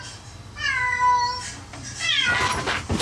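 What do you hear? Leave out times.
Domestic cat meowing repeatedly, about five drawn-out calls that fall in pitch.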